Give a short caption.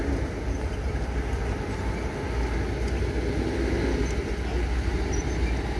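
Steady rumble of road traffic, with buses and cars moving on the station's access roads.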